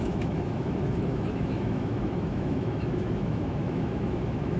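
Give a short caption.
Steady airliner cabin noise: a low, even rush of air from the cabin ventilation, with passengers' voices in the background and a few light clicks and knocks.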